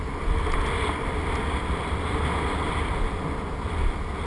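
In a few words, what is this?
snow sliding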